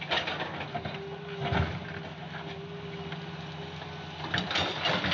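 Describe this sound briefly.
Caterpillar 320B hydraulic excavator running with its diesel engine drone steady beneath a humming tone that comes and goes as the arm works.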